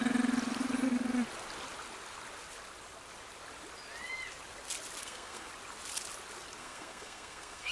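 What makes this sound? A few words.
forest ambience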